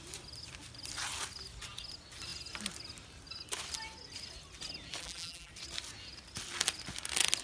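PVC pipes being handled and slid over woven landscape fabric as they are set into fittings: several short scrapes and rustles, the loudest near the end.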